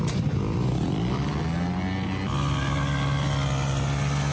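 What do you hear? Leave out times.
Small motorcycle engines running and being revved, the pitch rising and falling again and again.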